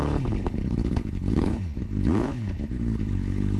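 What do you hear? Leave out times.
Kawasaki Z750's inline-four idling through a Delkevic carbon slip-on exhaust, revved in short throttle blips several times, each rising in pitch and falling back to a steady idle.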